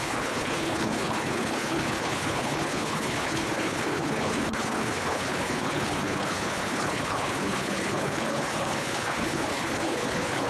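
Steady rain falling on leaves and wet ground, an even hiss with no break.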